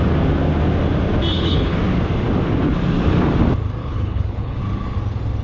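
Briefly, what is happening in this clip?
Motorcycle engine running in traffic, heard from the rider's own bike.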